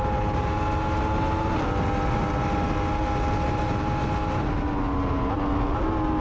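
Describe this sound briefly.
Yamaha R1 inline-four sportbike engine under hard throttle with heavy wind rush on an onboard microphone.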